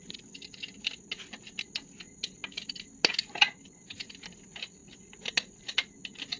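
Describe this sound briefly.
Thin metal tubes of a mirror stand's frame being handled and fitted together by hand: irregular clicks, knocks and short bursts of clattering.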